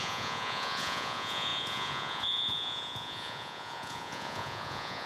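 Busy volleyball hall: balls thudding on the court and indistinct voices and shouts from players on the courts, with a couple of short high tones about two seconds in.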